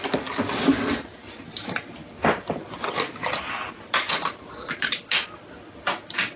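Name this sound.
cutlery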